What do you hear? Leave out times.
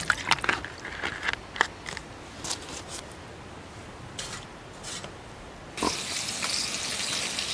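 Camp cooking over a burning wood twig stove: the fire crackles while a spatula scrapes and taps against a metal pot.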